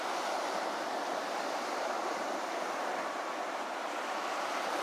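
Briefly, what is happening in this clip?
Steady rush of ocean surf breaking on a beach, with wind.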